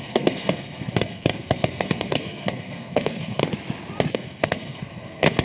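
Fireworks finale barrage: aerial shells bursting one after another in quick, irregular succession, many sharp bangs a second, thickest at the start and again near the end.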